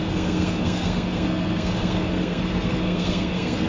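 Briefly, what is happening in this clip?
Ikarus 280 articulated bus under way, its Rába D10 diesel engine and ZF 4HP 500 automatic gearbox running steadily with a held low tone.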